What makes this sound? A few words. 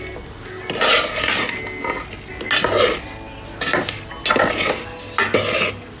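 spatula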